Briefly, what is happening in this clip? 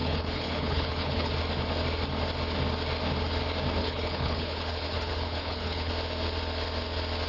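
Kozo A3 1.5-inch-scale locomotive chassis running on compressed air at about 65 psi, its driving wheels turning steadily, with a continuous rush of air from the cylinders and air hissing out of the steam chest, which has no gaskets fitted. A steady low hum runs underneath.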